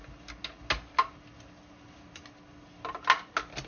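Clear plastic cutting plates and a die being handled and set onto a manual die-cutting machine: a scatter of sharp plastic clicks and taps, bunched near the end.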